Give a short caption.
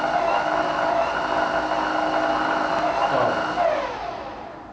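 Koowheel D3M electric skateboard's dual hub motors spinning the wheels up in the air.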